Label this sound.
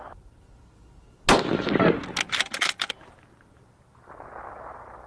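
rifle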